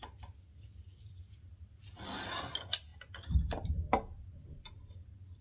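A brief scrape, then a sharp click, a dull knock and a few lighter clicks a little past the middle: wooden chopsticks handling thin egg-white sheet, against the square egg pan and a ceramic plate.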